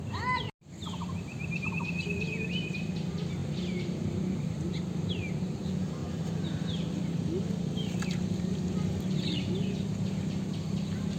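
Wild birds chirping outdoors: scattered short chirps and whistled glides, with a quick rapid trill about two seconds in, over a steady low hum. The sound drops out for an instant just under a second in.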